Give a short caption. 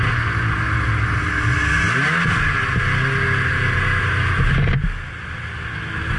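Ski-Doo snowmobile engine running.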